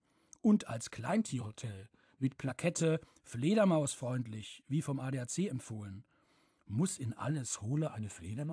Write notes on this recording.
Produktion: Deutschlandradio Kultur/Norddeutscher Rundfunk 2009